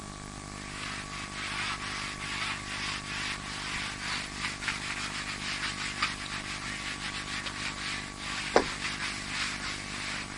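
Felt whiteboard eraser scrubbing marker drawings off a whiteboard in repeated back-and-forth strokes, with one short falling squeak near the end.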